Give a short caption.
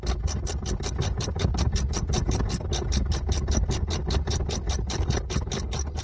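Socket ratchet wrench clicking rapidly and evenly as a nut and bolt are run on to fasten the steering helm mechanism, over a steady low rumble.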